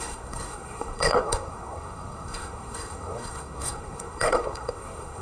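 A table knife clinking twice against the mustard dish as mustard is scooped, with faint scraping as it is spread on a toasted bun between the clinks.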